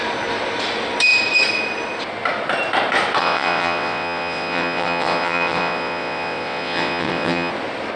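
Metalwork on a car assembly line: a sharp metallic clank with a brief ringing tone about a second in, then irregular runs of knocks and clicks from parts and hand tools, over steady factory background noise.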